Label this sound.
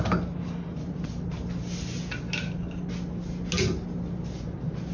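kitchen utensils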